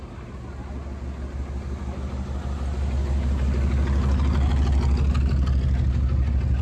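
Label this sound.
car engine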